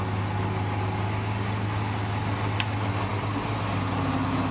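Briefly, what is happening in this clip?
Heavy diesel engine of earthmoving machinery running steadily under load, its note shifting a couple of times.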